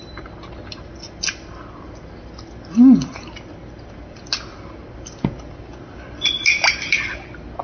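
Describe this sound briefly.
Close-up eating sounds: soft chewing and small mouth clicks.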